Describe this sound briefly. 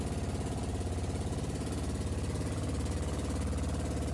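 Outrigger fishing boat's motor running steadily with the boat underway.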